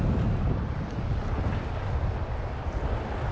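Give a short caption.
Sea waves washing against rocks.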